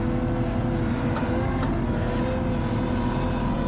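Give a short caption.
ASV compact track loader running steadily under load while grading dirt: a diesel rumble with a steady hydraulic whine, and a few faint knocks of the machine working.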